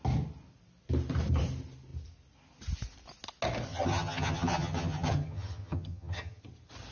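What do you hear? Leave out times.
Irregular handling noises: a plastic bag rustling and rubbing, with occasional knocks, in a small room.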